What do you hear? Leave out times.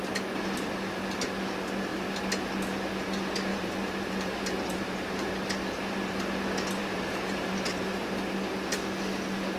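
Weight-driven 3D-printed plastic pendulum clock ticking steadily.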